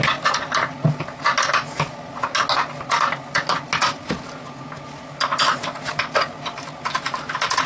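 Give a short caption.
Irregular runs of quick metallic clicks and clinks as a small hand tool works the nuts on the underside flange of an electric water heater, loosening them.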